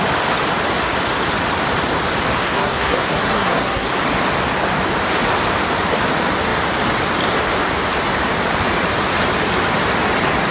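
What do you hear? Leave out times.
River in flood, running about 16 feet high at some 3,600 cfs and rushing over rapids: a steady, unbroken rush of churning water.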